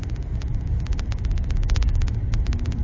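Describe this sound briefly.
Car driving slowly, heard from inside the cabin: a steady low engine and road rumble, with many sharp, irregular clicks running through it.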